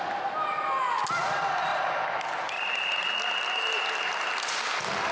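Kendo bout: sharp cracks of bamboo shinai striking, at the start, about a second in and near the end, with long shouted kiai from the fighters between them.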